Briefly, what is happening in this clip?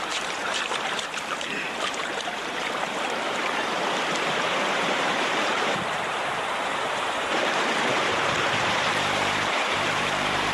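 Water splashing and running: a steady watery noise with small splashes scattered through it, changing in character a couple of times along the way.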